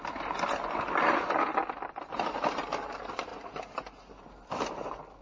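Plastic bags and cardboard rustling and crinkling as a gloved hand rummages through bagged trash, with a sharper crackle about four and a half seconds in.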